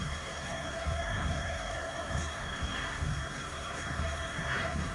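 CNC milling machine spindle running steadily with an end mill on a light roughing pass over aluminium, the cutter just barely catching material: a steady whine over machine noise.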